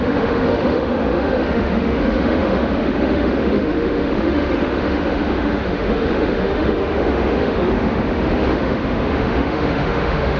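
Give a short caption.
A B-1B Lancer bomber's four afterburning turbofan engines at takeoff power, with the afterburners lit for the takeoff run: a loud, steady noise with a deep low rumble.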